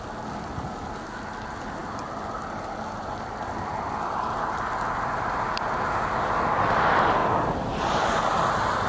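Wind gusting across the open field, a rushing noise that builds to its strongest about seven seconds in, eases for a moment and then stays strong.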